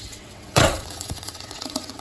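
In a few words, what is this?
cooking spray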